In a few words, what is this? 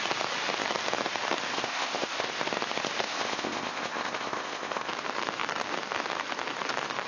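rain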